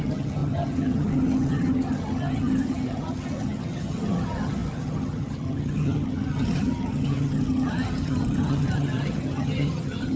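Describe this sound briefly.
Busy street ambience: a steady low machine hum, like a running engine, under the scattered chatter of passers-by.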